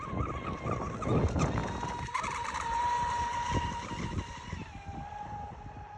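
Pro Boat Sonic Wake 36 V2 RC speedboat running at speed, its brushless electric motor giving a high whine whose pitch wavers as the throttle is worked. It is loudest as the boat passes close by, with a hiss of spray, then the whine drops a little in pitch and fades as the boat runs away.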